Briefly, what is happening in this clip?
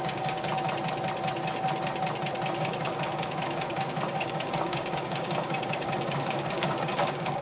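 Bernina 440 domestic sewing machine stitching steadily at speed during free-motion ruler quilting: a steady motor whine with rapid needle strokes.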